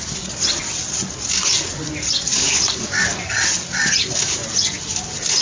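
Hands squeezing and crumbling a dry lump of grey sandy material over a tub of loose powder: gritty crunching and sifting, with a few sharp cracks as the lump breaks.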